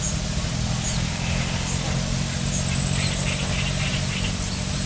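Outdoor ambience of a steady low motor hum under a thin, steady high-pitched tone, with short bird chirps, a quick run of them about three seconds in.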